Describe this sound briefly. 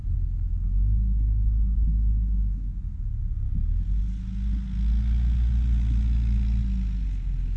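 Mercedes-Benz MBE-4000 inline-six diesel of a Western Star 4900SA crane truck idling, a low steady rumble.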